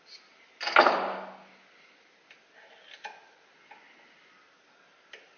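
Hand tools on a workbench: one loud metallic clatter about half a second in that rings out briefly. After it come light metallic ticks and clicks as an Allen key is fitted into a reed-block manifold bolt on a cylinder barrel and worked.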